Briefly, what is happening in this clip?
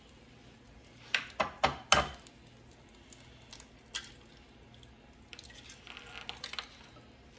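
Hot electric skillet with browned steak residue.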